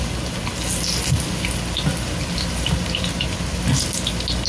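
Sliced ripe plantains frying in shallow vegetable oil in a skillet: light, scattered crackles and ticks of the hot oil. A knife moves the slices about in the pan, with a sharp knock of the knife against the pan about four seconds in.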